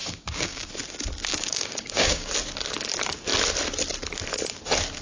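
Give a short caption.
White-glue-base slime packed with silica beads being squeezed and stretched by hand, giving a dense run of irregular crackles and pops as the beads shift and the slime tears and folds.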